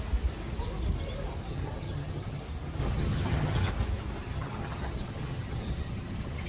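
Outdoor ambience: irregular low rumbles and thumps, a steady high hiss, and faint scattered chirps; no peacock call.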